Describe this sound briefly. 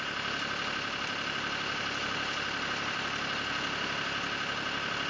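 John Deere compact tractor's diesel engine running steadily while it carries a round hay bale on its front loader.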